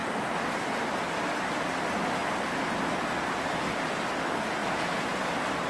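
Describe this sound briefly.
Model freight trains running on the layout: a steady whir of the locomotive motors and the wheels of many freight cars rolling on the rails.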